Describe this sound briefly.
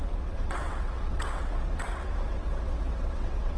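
Table tennis ball clicking sharply off bats, table or floor.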